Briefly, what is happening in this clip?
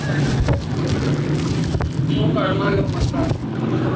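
Street-stall background.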